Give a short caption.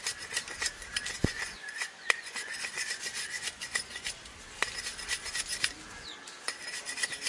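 Broad-bladed chopping knife scraping and shaving the rind off a sugarcane stalk, in quick irregular strokes of sharp clicks and rasping scrapes.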